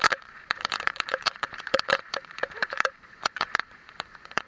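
Heavy typhoon rain hitting the camera up close: a quick, irregular run of sharp taps and crackles.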